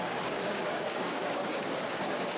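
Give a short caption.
A crowd in a swimming pool hall shouting and cheering on swimmers: a steady loud din.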